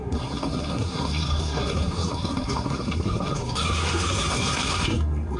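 Water bubbling in a large glass bong as smoke is drawn through it, with a louder, harsher stretch of about a second from around three and a half seconds in.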